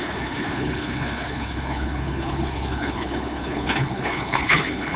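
Hitachi hydraulic excavator's diesel engine running steadily while the machine swings, with a few sharp clanks in the last second and a half.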